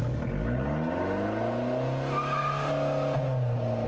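Car engine with an aftermarket twin exhaust revved up, held briefly at speed, then let fall back, as for a stationary noise test, which the registration sets at 90 dB at 4125 rpm. The exhaust measures about 5 dB over that limit.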